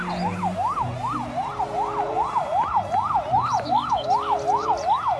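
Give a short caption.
Police car siren in a fast yelp.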